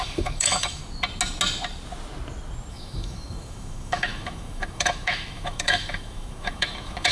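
Scattered small metal clicks and clinks of a spanner and other hand tools working the oil pump fastenings on a Harley-Davidson WLC crankcase. The clicks come in two runs with a pause between, and the sharpest comes near the end.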